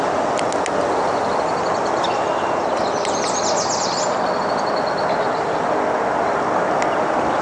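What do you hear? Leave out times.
Open marsh ambience: a steady rushing background noise.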